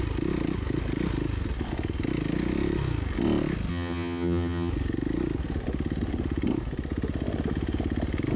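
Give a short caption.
Enduro motorcycle engine being ridden hard, its revs rising and falling over and over, with scattered knocks and rattles from the bike.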